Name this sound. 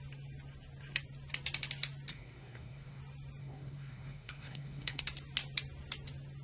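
ratchet mechanism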